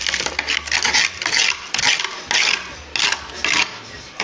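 A hand scraper chipping and scraping thick body filler (Bondo) off a metal car fender, in many quick, uneven rasping strokes.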